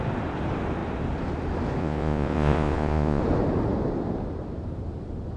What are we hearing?
Soundscapes > Nature
WATRSurf-Gulf of Mexico Early Morning on the gulf, calm water, small waves, 6AM QCF Gulf Shores Alabama Sony M10
Early Morning on the Gulf of Mexico, breaking surf, calm waters, 6AM, summer